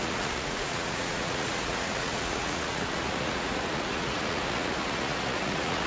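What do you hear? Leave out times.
Steady rushing noise of wind and ocean waves breaking on rocks, with no distinct single events.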